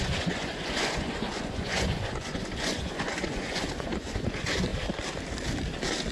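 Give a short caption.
Footsteps crunching and rustling through dry fallen oak leaves and pine straw, a steady run of irregular crackles.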